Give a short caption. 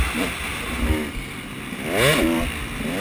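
Motocross dirt bike engine heard from the rider's helmet, revving up and dropping back again and again as he works through corners and straights.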